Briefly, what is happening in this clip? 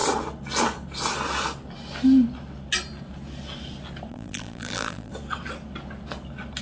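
Someone eating chicken broth soup, slurping from a metal spoon and a stainless steel bowl, in several short bursts.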